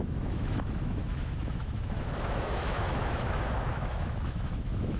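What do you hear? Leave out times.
Loud wind buffeting on the microphone of a camera carried by a moving skier.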